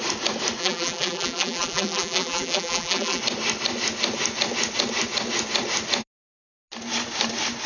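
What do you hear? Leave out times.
A Bolton 17 marine steam engine with Stephenson's link reversing gear runs on 15 psi saturated steam, making a fast, even clatter of crank and valve gear.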